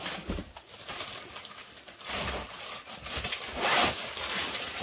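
Rustling of hanging garment bags and old coats being handled and pushed aside, coming in uneven swells.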